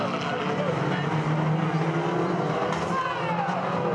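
Several 2-litre banger racing cars' engines running and revving together as the pack races round a turn. Their pitches overlap and rise and fall, with a few falling glides near the end.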